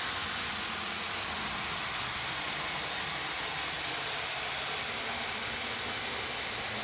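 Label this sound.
tractor engine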